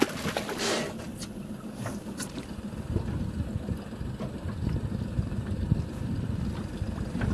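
Water splashing beside a small boat as a hooked small pollack is brought to the surface, about half a second in, over a low steady rumble.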